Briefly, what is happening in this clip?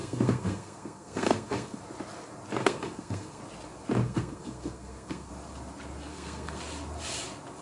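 Foam sponges soaked in laundry-liquid suds squeezed and wrung by hand in a plastic basin.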